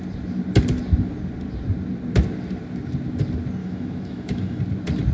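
Computer keyboard keystrokes: a handful of separate, unhurried clicks, as a spreadsheet formula is typed in, over a low steady hum.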